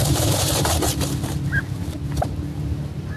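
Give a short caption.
Grey francolins dust-bathing in loose soil.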